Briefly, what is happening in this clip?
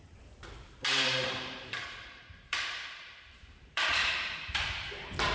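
Wooden practice swords (bokken) striking each other: about half a dozen sharp clacks at irregular intervals.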